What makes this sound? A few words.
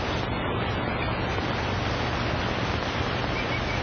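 noise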